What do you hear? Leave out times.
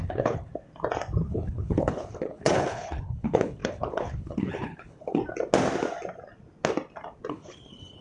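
Many fireworks going off across a city: a dense, irregular run of bangs and pops, loud and faint.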